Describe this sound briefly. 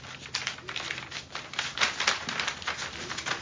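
Paper spread on the floor crinkling and rustling in irregular bursts under the paws of a small dog and her puppies as they scuffle about.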